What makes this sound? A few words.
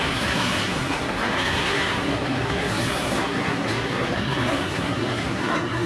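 freight train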